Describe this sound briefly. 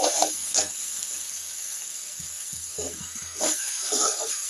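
A steel spoon scrapes and stirs shredded cabbage and potato in a steel kadai, in irregular strokes, over a steady hiss of frying and steam. The cabbage is soft and nearly cooked through.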